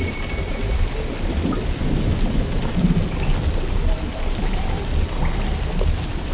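Ambient water soundscape: a steady watery hiss like rain over a low, uneven rumble, getting a little louder about a second in.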